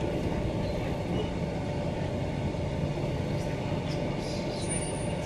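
Queensland Rail EMU electric train heard from inside the passenger car while in motion: a steady rumble of wheels on the rails with a faint, even hum beneath it.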